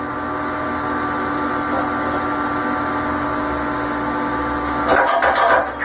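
A steady machine hum with several pitched lines, with a couple of faint ticks about one and a half seconds in and a short burst of crackling about four and a half seconds in.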